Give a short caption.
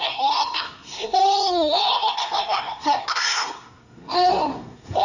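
A baby's belly laughter in long runs of quick, repeated laughs.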